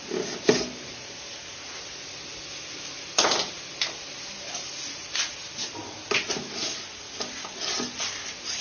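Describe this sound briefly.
Stainless-steel parts of a code printing machine's paste ink assembly clinking and knocking as they are handled and fitted by hand: irregular sharp clicks and knocks.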